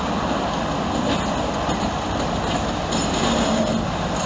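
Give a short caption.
Class 56 diesel locomotive's Ruston-Paxman 16-cylinder engine running loudly as the locomotive draws up and passes at close range.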